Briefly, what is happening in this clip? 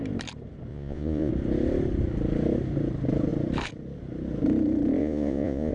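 KTM 350 EXC-F's single-cylinder four-stroke engine, heard from the rider's helmet, revving up and down over and over as the throttle is opened and shut on a dirt enduro course.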